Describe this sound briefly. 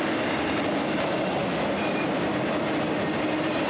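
Autorack freight cars rolling past, their steel wheels running loud and steady on the rails, with a steady low hum underneath.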